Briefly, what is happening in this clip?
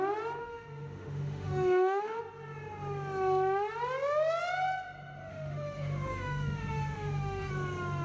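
A ship's siren-type hooter sounding.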